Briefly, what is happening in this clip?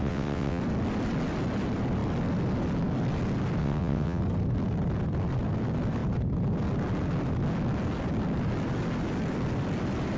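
Wind buffeting the microphone on a motorcycle riding at road speed, a loud, steady rush with the bike's engine and road noise underneath.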